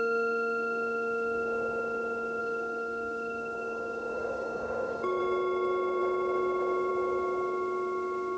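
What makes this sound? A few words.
singing bowl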